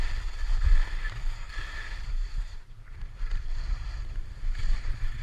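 Skis scraping across snow through linked turns: a hiss that swells with each turn and drops out briefly about two and a half seconds in and again near the end. Under it runs a steady low rumble of wind on the microphone.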